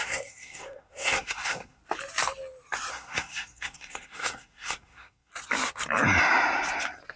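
Fabric roof of a vehicle shower enclosure rustling and crinkling as it is pulled over and fastened with Velcro, in irregular scrapes and swishes, with a longer, louder rustle about six and a half seconds in.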